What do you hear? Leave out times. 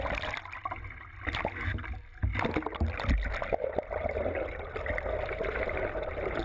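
Seawater rushing, splashing and gurgling over a waterproof action camera held at the waterline against the side of a moving boat, the camera dipping in and out of choppy waves.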